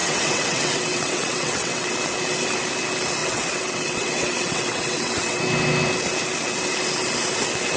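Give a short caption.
Electric power sander running with a steady motor whine while a deer bone knife handle and its padauk spacer are pressed against the abrasive.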